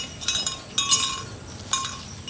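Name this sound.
cattle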